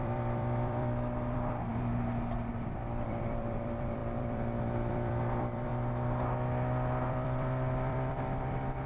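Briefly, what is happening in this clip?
Two-cylinder 125 cc chopper motorcycle engine pulling steadily under load in top gear, its pitch rising slowly as the bike gains speed.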